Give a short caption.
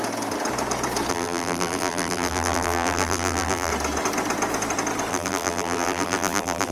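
O.S. GT22 22cc single-cylinder two-stroke gasoline engine running steadily in an RC model plane, its rapid firing even throughout.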